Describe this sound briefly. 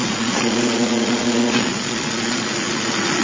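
Drill press spinning a conical carbide rotary file that grinds out a starter hole in thin aluminum sheet.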